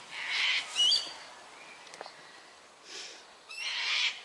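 Hands rummaging through loose potting soil, giving a few short rustling scrapes. A bird gives a short rising chirp about a second in and another brief call near the end.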